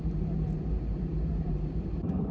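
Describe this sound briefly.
Airbus A320-200 cabin noise as the airliner turns onto the runway.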